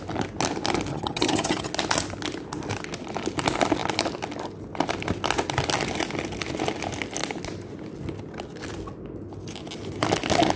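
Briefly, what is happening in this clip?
A blind-box figure's printed plastic wrapper crinkling and rustling as it is handled, after scattered clicks and rustles of the cardboard box being opened.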